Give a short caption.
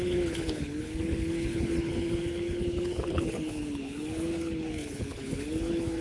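A person making an engine noise with their voice, a long held hum that wavers and dips in pitch a few times, as a hand-pushed plastic toy front loader scoops sand.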